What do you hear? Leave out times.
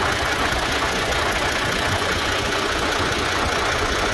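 MAN TGX 480's D26 inline-six diesel engine idling steadily, with a heavy low rumble.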